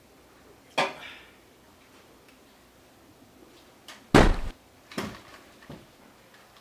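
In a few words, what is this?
gunshot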